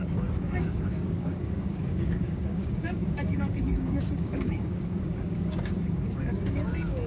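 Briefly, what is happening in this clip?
Steady, loud low hum of an airliner cabin's air and engine noise, with faint, indistinct voices of people talking underneath.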